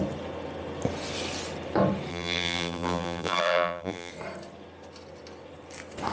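Metal clinks and knocks as a front fork is worked into a Lambretta scooter frame. There are several separate knocks, with the loudest clank about three and a half seconds in.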